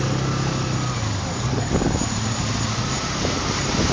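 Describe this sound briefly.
A motor vehicle's engine running steadily while driving through deep floodwater, its note wavering a little, over a continuous rush and splash of water.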